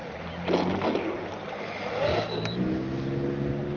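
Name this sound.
RC boat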